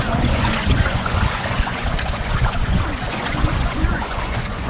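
Wind rumbling on the microphone over river water lapping at the bank, with a few light clicks.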